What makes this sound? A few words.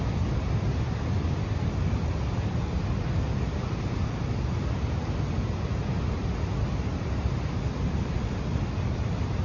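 rushing water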